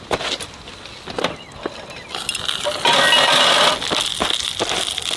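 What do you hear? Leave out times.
Meat and onions sizzling in a cast-iron pan over a charcoal grill, with clinks and knocks of the iron pans on the grill grate.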